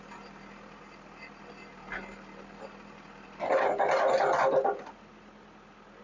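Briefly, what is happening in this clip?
JCB backhoe loader's diesel engine running with a steady hum while the bucket digs rubble.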